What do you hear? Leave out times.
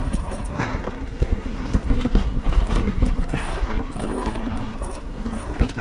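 A mountain bike riding fast down a rough dirt trail. Tyres run over the dirt and the chain, suspension and frame give a continuous irregular clatter over roots and bumps, with wind rushing on the microphone.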